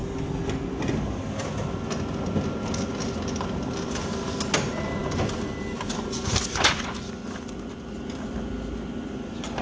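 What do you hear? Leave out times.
Konica Minolta Bizhub C224 copier at work.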